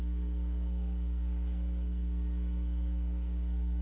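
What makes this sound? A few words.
mains hum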